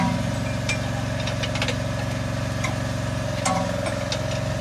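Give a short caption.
Sharp metallic clinks of a socket wrench knocking against bolts and brackets on a dump truck's rear suspension while the bump-stop bolts are worked loose.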